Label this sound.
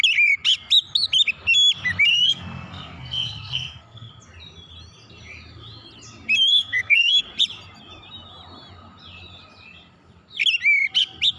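magpie-robin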